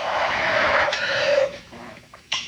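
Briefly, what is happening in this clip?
A person blowing hard breaths across wet acrylic pour paint, a run of about seven long, hissy blows with short pauses between.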